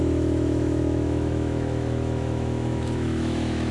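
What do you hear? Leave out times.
Small outboard motor running steadily, pushing the boat along.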